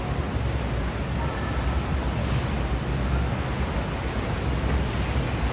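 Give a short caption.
Steady, loud rushing noise with a heavy low rumble.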